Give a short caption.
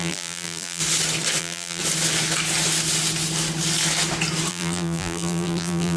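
Close-miked eating sounds: chewing a mouthful of rice and cabbage, with many small wet clicks and crackles and a plastic fork scraping a foam takeout container.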